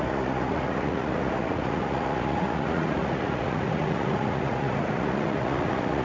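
Steady low background rumble with a faint steady hum in it and no distinct clicks or knocks.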